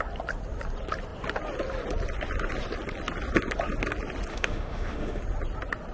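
Dogs chewing and licking jerky treats: irregular short mouth clicks and smacks, over a low rumble of wind on the microphone.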